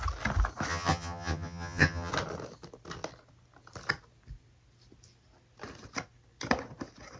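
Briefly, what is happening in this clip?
Hands handling a plastic toy van and its packaging.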